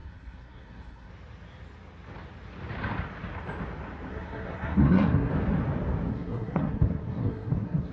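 Rolling thunder: a low rumble builds about two and a half seconds in, peaks sharply a couple of seconds later, then rumbles on with sharp crackles before easing near the end.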